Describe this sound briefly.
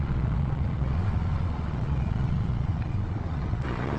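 Motorcycle engine running steadily while it is ridden along a rough dirt track, with a constant low hum and road noise.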